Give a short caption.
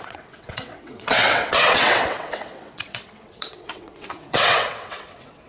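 Shotguns firing at clay targets from several shooting stands: about a dozen shots at uneven intervals, some close together in pairs, each dying away quickly, some nearer and louder than others.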